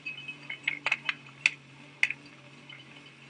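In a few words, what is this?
clinking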